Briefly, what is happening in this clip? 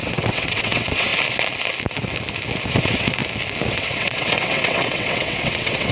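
Stick-welding arc from an inverter welding machine, crackling steadily as the rod burns.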